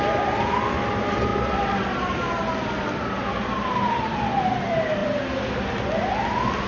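A wailing siren, rising and falling slowly in pitch. It climbs for about two seconds, falls away over the next four, and begins to climb again near the end.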